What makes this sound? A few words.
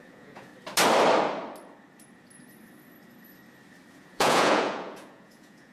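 handgun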